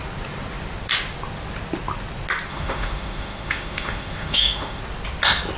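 Wet mouth clicks and lip smacks of someone chewing bagel close to the microphone, four sharp clicks at irregular intervals over a quiet background.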